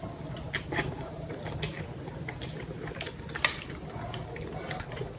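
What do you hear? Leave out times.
Someone eating noodle soup with chopsticks.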